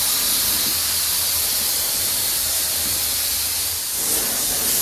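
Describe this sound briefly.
Compressed-air spray gun spraying Raptor bed liner: a loud, steady hiss of air and atomised coating that stops and starts as the trigger is let go.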